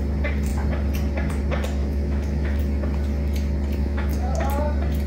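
A pet macaque picking food scraps off a tiled counter and eating them: soft, irregular small clicks and taps over a steady low hum.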